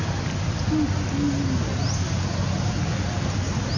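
Outdoor ambience: a steady rushing noise, with a short, low two-part hoot a little over half a second in and a few faint, quick rising chirps.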